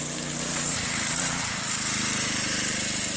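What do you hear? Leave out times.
A go-kart's small single-cylinder engine running under way, its speed rising and falling repeatedly as the throttle is worked.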